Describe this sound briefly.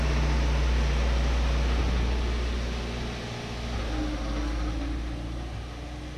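A few sharp knocks.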